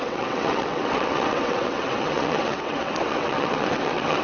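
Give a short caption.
Car driving at road speed: a steady rush of tyre and road noise with a faint engine hum, unchanging throughout.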